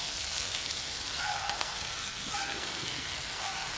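Giant freshwater prawn and vegetables sizzling steadily on a hot flat iron griddle over a wood fire, with a few faint clicks.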